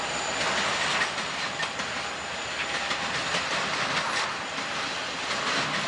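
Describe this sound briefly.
SOO Line and CP Rail diesel locomotives of a freight train rolling past, with steady wheel-on-rail rumble and clatter and thin, drawn-out wheel squeal.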